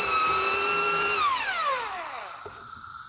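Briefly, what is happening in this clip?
Electric belt sander sanding weathered wooden deck boards, its motor running with a high whine.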